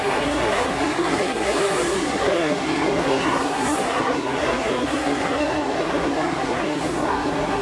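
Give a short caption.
Vande Bharat Express electric multiple-unit train running along the platform as it pulls into the station. A loud, steady rumble carries a steady whine, with a few brief high squeaks.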